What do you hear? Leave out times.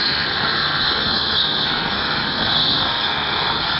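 Fairchild Metro's Garrett TPE331 turboprop engines running with a high whine.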